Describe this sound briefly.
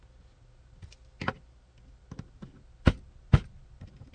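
Scattered sharp clicks and knocks, in small clusters with quiet gaps, of a hex screwdriver and a 3D-printed plastic part being worked against a wooden table as tight M3x30 screws are forced into the plastic.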